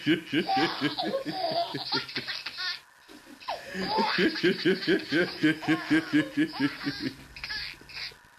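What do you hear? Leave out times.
A man laughing in long fits of rapid, goose-like laughs that follow one after another with short pauses, with a baby laughing along.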